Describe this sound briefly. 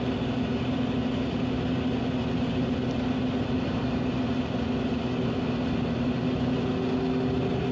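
Scania DC12 06 inline-six diesel of a Scania K380 coach running steadily, heard from inside the passenger cabin.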